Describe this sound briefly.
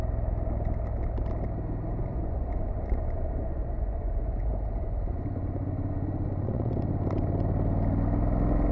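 A Honda NC750S motorcycle's parallel-twin engine running under way, mixed with road noise.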